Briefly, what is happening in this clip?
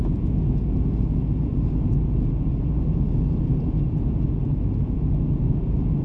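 Steady engine and rushing-air noise inside the cabin of an Airbus A330 climbing out after take-off, its Rolls-Royce Trent 700 engines at climb power, heavy in the low range.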